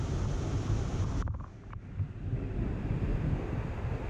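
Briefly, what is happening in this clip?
Seljalandsfoss waterfall's steady rush of falling water, with wind buffeting the microphone.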